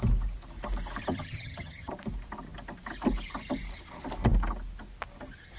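Irregular knocks and thumps of gear and movement in an aluminium-free fishing canoe...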